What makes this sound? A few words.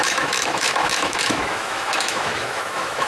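ratchet wrench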